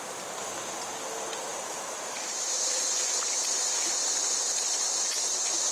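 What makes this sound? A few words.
insects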